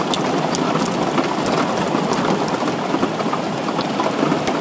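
Heavy rain falling on a tiled roof: a steady hiss of downpour with many small sharp drop ticks.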